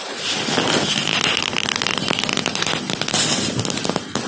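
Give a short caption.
Cockatiel nibbling and tearing spinach leaves with its beak.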